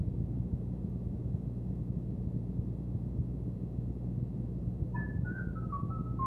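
Solo recorder finishing a quick descending run, with one short high note just after. Then comes a pause of about five seconds holding only a steady low hum and hiss. The recorder comes back in near the end with another fast run of notes stepping downward.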